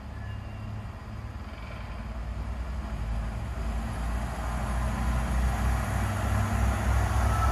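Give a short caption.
A two-car Siemens Desiro Classic diesel railcar (DB class 642) pulls out and passes by, with its diesel engines running and its wheels rolling on the rails.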